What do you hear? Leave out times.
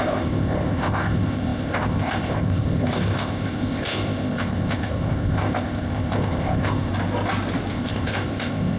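Caterpillar 422F backhoe loader's diesel engine running steadily under working load as the backhoe digs.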